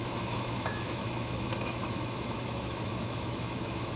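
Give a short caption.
A steady, unchanging machine hum with a strong low drone. Any knife strokes on the wooden board are lost beneath it.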